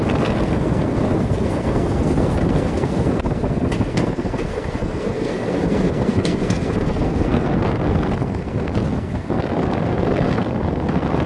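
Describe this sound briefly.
Wind buffeting the microphone from a moving passenger train, over the steady running rumble of the coaches on the track, with scattered short clicks.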